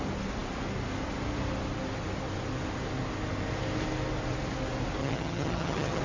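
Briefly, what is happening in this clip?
Sea surf breaking and washing up a beach, a steady rushing noise, with a faint low steady hum beneath it.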